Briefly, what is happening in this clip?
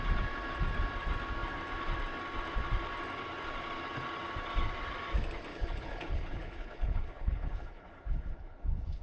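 Metal lathe turning a stressproof steel bar, the tool taking a cut, with a steady high whine over a low rumble.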